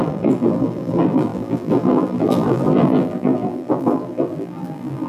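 Tobu 9000 series electric commuter train running, heard from inside the car: irregular clacks and knocks of the wheels over rail joints above a steady rumble.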